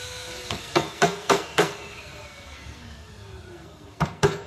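Claw hammer driving nails into a plywood board: a quick run of five blows about half a second in, then four more near the end.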